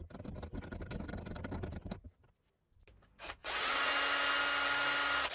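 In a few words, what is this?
cordless drill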